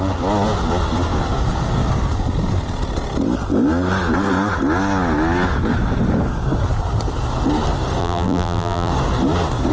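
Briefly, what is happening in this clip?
Dirt bike engine revving on and off as the rider works the throttle along a trail, its pitch rising and falling in repeated quick surges.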